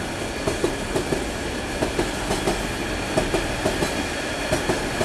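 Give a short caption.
Container freight train's wagons rolling past close by, wheels clicking over the rail joints in a steady clickety-clack rhythm over a continuous rumble, with a faint steady high-pitched ring above it.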